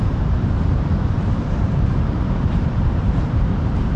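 Wind buffeting the microphone: a steady low rumble that flickers quickly in level.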